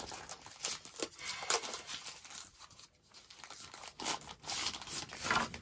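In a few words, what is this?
paper wrapping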